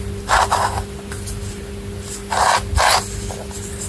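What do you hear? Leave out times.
A plastic twisty puzzle cube being turned by hand: its layers rub and click against each other in four short, faint bursts of twisting.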